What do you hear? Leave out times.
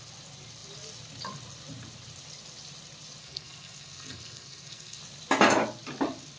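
Oil sizzling steadily around small whole fish shallow-frying on a flat tawa, with a knife scraping against the pan as it is worked under the fish.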